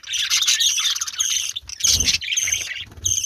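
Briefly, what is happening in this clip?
A flock of budgerigars chattering: a dense, continuous run of rapid high chirps and warbles, with a low rumble now and then.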